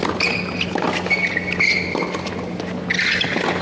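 Tennis rally on a hard court: sharp strikes of racquet on ball about a second apart, with brief high squeaks of tennis shoes on the court between them.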